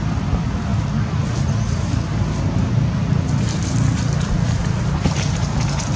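Dry leaves crackling and rustling as two young macaques wrestle and roll on the leaf-strewn ground, with a louder burst of crackling near the end, over a steady rumble of wind on the microphone.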